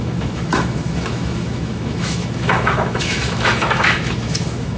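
A hardcover picture book being handled and opened: a few sharp taps and short paper rustles as the cover and pages are turned, over a steady low hum.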